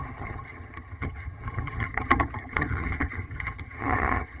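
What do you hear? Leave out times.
Steady rushing noise aboard a Tripp 37 sailboat under way: wind buffeting the microphone, with water rushing along the hull. It rises and falls in gusts.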